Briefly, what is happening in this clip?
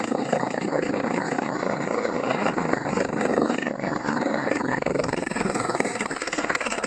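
Motorbike engine mounted on a homemade wooden cart, running steadily as it drives the cart along.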